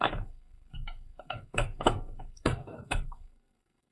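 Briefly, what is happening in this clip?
Board-game box contents being handled.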